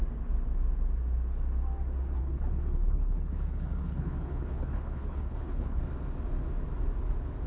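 Car driving through city streets: a steady low rumble of engine and tyre noise.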